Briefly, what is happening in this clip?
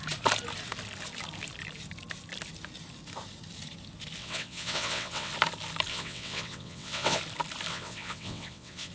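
Water-soaked sand-cement chunks being squeezed and crumbled by hand into water.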